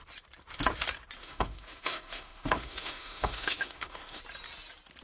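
An irregular series of sharp clinks and knocks, with a stretch of hiss in the middle and one louder, lower knock near the end.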